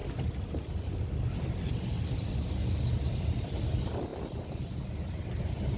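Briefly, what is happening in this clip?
Low, steady rumble of an open-top Blackpool boat tram running along the track, with wind buffeting the microphone.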